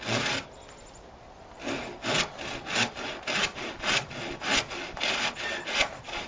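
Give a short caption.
Handsaw cutting through a piece of green trembling aspen, with rapid back-and-forth strokes in several runs separated by short pauses.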